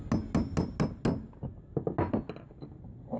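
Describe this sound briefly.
Sharp knocks on the metal parts of a disassembled electric water pump motor.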